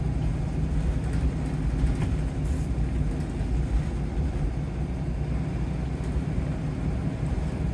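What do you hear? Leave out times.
Scania L94UB single-deck bus's diesel engine heard from inside the bus on the move.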